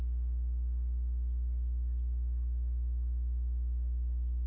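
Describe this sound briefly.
Loud, steady electrical mains hum with a stack of even overtones, unchanging throughout, with a few faint murmurs beneath it.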